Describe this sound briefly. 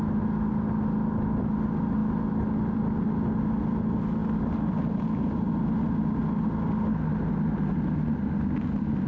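Yamaha MT-07 parallel-twin motorcycle engine running at a steady cruise, heard from an onboard camera, with wind rushing over the microphone.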